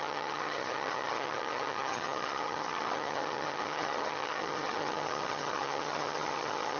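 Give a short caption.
Bridgeport milling machine spindle running with a quarter-inch solid carbide four-flute end mill cutting down through a tool-steel wrench, enlarging a pilot hole: a steady machine whine.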